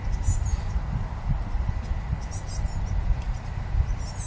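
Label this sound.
golf club strike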